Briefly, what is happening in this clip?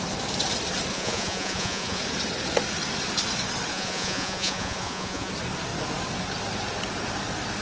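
Diesel farm tractor engine running steadily under load while driving a round straw baler.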